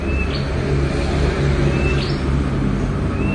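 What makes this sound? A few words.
rooster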